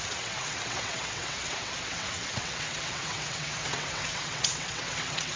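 Steady rain falling on the tiled courtyard and roof, an even hiss, with one sharp tap about four and a half seconds in.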